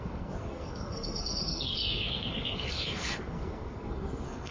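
A small bird singing a fast trill of rapidly repeated high notes that step down in pitch over about two seconds, over a steady outdoor background hiss. A single short sharp knock near the end.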